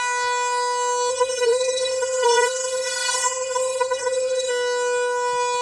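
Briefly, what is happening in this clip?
American Signal Corporation T-128 rotating tornado siren sounding its steady alert signal for a routine test: one unbroken tone at a fixed pitch, swelling and fading a little as the rotating head sweeps around.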